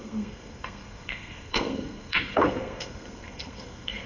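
Snooker break-off: the cue tip strikes the cue ball with a sharp click, then about half a second later two more sharp clacks as the cue ball hits the pack of reds and the balls knock together.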